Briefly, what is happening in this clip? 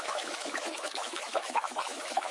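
Muddy water sloshing and splashing in a tub as a plastic mask is scrubbed by hand under the surface.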